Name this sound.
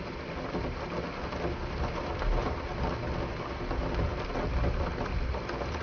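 thunderstorm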